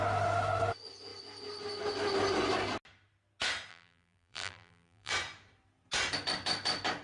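Hammer blows ringing on a steel truck rim clamped in a lathe: three sharp single strikes about a second apart in the middle. Near the end the lathe turns the rim with a fast rhythmic clatter of about four knocks a second.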